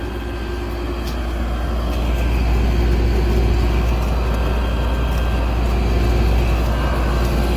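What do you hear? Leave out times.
Window air conditioner running.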